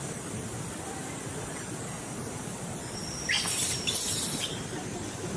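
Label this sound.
ambience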